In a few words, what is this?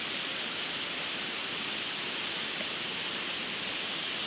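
stream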